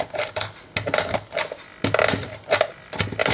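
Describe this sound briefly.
Cardstock pieces being handled, slid and pressed down for gluing: irregular light taps, clicks and paper rustles.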